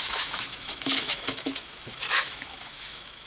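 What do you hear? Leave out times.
Sheets of 200 gsm single-sided woodgrain-printed scrapbook paper rustling and sliding against one another as they are leafed through and laid down, with small taps and flicks.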